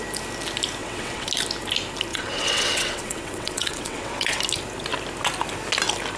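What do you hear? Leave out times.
Close-up eating sounds: chewing and mouth smacks, with fingers squeezing and mixing biryani rice on plates.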